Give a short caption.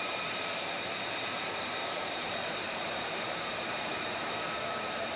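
F-35B Lightning II's Pratt & Whitney F135 turbofan engine running with a steady roar and a high, steady turbine whine.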